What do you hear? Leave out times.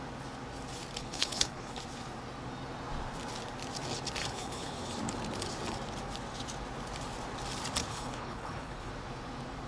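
Paper game tickets being leafed through and shuffled by hand: scattered light rustles and crinkles over a faint steady room hum.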